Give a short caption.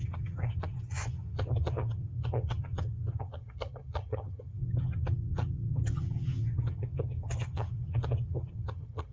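Close-miked chewing and wet mouth smacks of someone eating a soft filled crepe, many small clicks in quick succession.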